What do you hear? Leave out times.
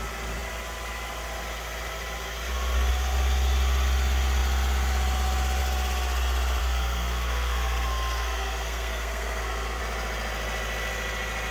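Manitou MT 730 telehandler's diesel engine running.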